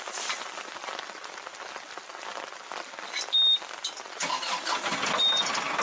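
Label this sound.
tractor engine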